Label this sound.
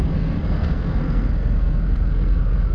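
motorcycle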